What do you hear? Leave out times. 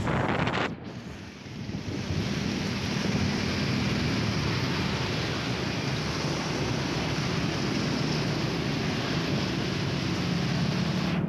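Wind buffeting the microphone of a moving motorcycle, over the hum of its engine and the surrounding motorbike traffic.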